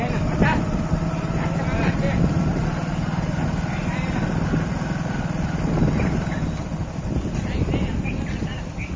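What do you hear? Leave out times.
Vehicle engine running steadily as it moves along a road, with indistinct voices over it.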